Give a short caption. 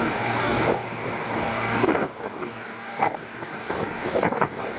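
Honda 115 four-stroke outboard motor running at cruising speed with the boat under way, a steady drone over rushing wind and splashing wake.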